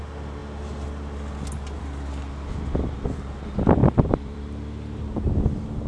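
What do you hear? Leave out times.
Off-road 4x4's engine pulling steadily up a steep, rutted dirt hill climb, heard from inside the cab.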